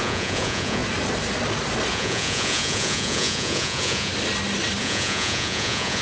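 Loaded coal cars of a freight train rolling past: a loud, steady rumble and rattle of steel wheels on the rails.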